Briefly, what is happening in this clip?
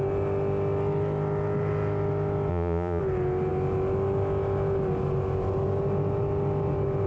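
Racing jet boat engine heard from onboard, running hard at speed with a steady note.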